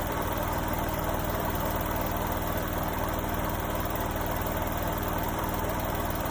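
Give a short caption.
Indesit front-loading washing machine spinning, its drum turning fast with a loud, steady hum.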